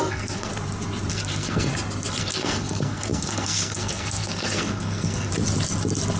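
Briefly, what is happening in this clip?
A labradoodle eating from and licking a stainless-steel dog bowl: irregular smacking, chewing and licking clicks.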